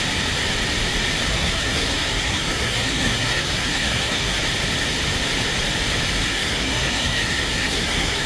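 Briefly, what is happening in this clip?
Steady rush of a swollen, fast-flowing mountain river in torrent.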